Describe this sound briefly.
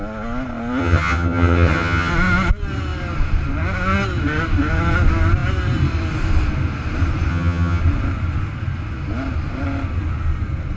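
KTM 125 SX two-stroke single-cylinder engine revving hard, its pitch climbing and falling through the gears.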